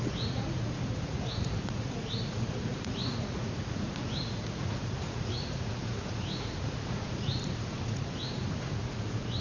Sasino, summerhouse at Malinowa Road, backyard - fading campfire
campfire burning out. sparse drops of rain falling on the hot ashes, sizzling and evaporating.